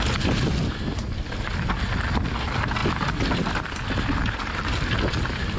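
Mountain bike riding down a rocky trail: wind buffeting the action camera's microphone over a steady rumble of tyres on stones, with frequent sharp clicks and knocks from the bike rattling over the rough ground.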